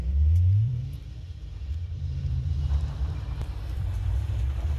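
Ford Ranger pickup's engine revving as it races the rallycross course on snow: the engine note climbs, falls away about a second in, then climbs again.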